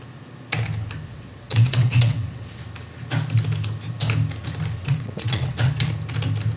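Typing on a computer keyboard: quick key clicks in short runs with brief pauses, starting about half a second in.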